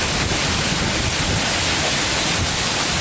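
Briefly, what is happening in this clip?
Waterfall pouring onto rocks: a steady, loud rushing hiss.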